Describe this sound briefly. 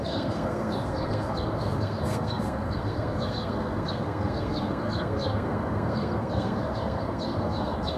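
Small birds chirping in quick, repeated short notes over a steady low rumble.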